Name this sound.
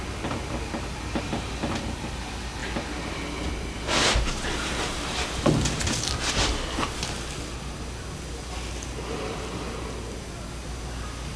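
paper towel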